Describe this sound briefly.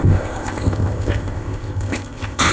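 Knocks, thumps and rustling from handling as someone climbs into a parked car, over a steady low rumble of wind on the phone's microphone.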